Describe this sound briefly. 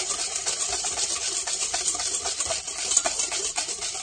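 Wire hand whisk beating a liquid cake batter of eggs, sugar and melted butter in a stainless steel bowl.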